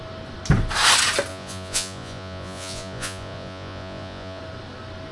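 Steel tape measure being handled: a thump, then the blade rasping as it runs for about half a second, followed by a few sharp clicks. A faint steady hum sits underneath.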